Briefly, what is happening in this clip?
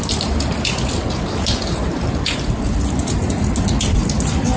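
Light rain: faint, scattered drips and drops ticking at irregular intervals, over a low rumble.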